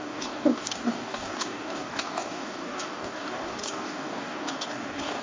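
Close-up crunching and chewing of a bitten-off piece of raw cucumber, a scatter of short crisp crunches over a steady background hiss.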